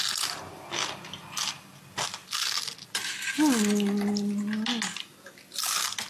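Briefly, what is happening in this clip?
Dry, crunchy fried stick noodles (mie lidi) being bitten off and chewed close to the microphone: a rapid run of sharp crunches, one after another.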